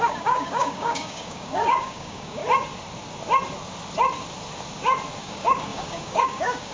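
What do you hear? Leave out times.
Belgian Shepherd puppy yelping and whining.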